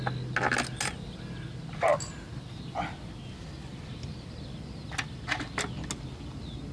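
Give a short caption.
Irregular sharp clicks and knocks of hard parts being handled and fitted by hand on a model aircraft, about a dozen in all.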